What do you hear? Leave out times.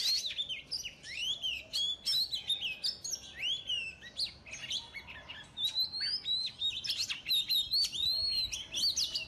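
Female oriental magpie-robin singing without a break: a fast, loud, varied run of whistles, chirps and trills, the notes sliding up and down.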